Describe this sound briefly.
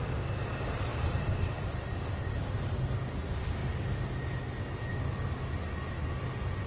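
Several Union Pacific diesel locomotives pulling a long double-stack container train: a steady low engine drone with rumbling rail noise, slowly getting quieter.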